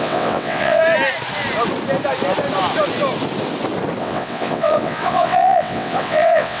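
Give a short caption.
Wind buffeting the microphone in a steady rush.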